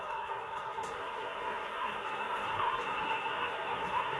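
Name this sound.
model train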